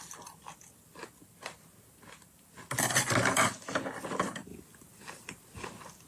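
A person chewing food close to a phone's microphone: scattered wet mouth clicks, with a louder run of crunching about two and a half seconds in.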